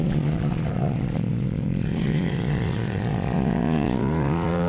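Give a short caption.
Yamaha Mio J automatic scooter's single-cylinder engine, bored out to 150 cc, racing at full throttle, heard from on board.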